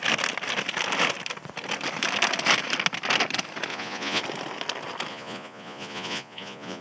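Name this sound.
dog food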